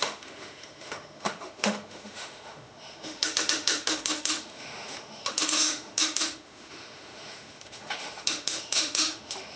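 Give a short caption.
Water pump pliers clicking against a brass stop tap's compression nut as it is tightened onto MDPE pipe a bit at a time: runs of quick metallic clicks with short pauses between.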